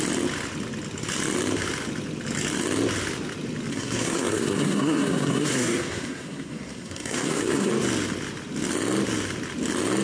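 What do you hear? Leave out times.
Ford 289 cubic-inch V8 running through open side pipes, idling steadily.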